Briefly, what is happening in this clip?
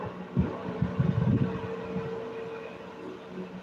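A faint, steady mechanical hum.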